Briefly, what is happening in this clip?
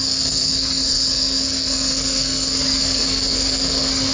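A car approaching slowly over a brick-paved track, its engine and tyre rumble growing gradually louder. A steady high buzz of insects runs throughout, over a steady low hum.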